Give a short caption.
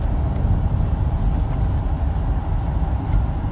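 Inside a truck cab on the move: a steady low engine drone and road rumble from the tyres on worn, patched asphalt.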